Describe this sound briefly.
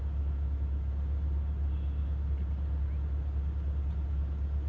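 A steady low engine rumble that holds one pitch, with faint voices now and then.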